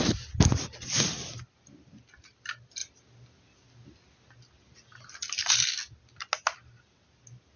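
A plastic BB/airsoft pistol being handled. There is a rustle and one sharp, loud click about half a second in, a few faint ticks, then another rustle and two quick clicks about six and a half seconds in.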